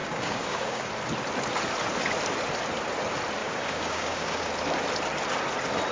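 Steady rush of water and wind from a harbour tug's bow wash as it runs ahead of a container ship, with a faint low hum underneath. A thin, steady high tone joins about five and a half seconds in.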